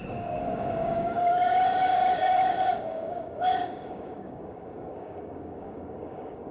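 Steam locomotive whistle: one long blast, loudest about one and a half seconds in, then a short toot about three and a half seconds in, over the steady running noise of the moving train.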